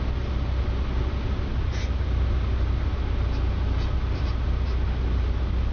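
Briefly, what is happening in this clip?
Cessna 150D's Continental O-200 four-cylinder engine and propeller droning steadily, heard inside the cockpit, on final approach to land.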